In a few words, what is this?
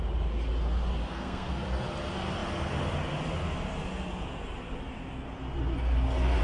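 road traffic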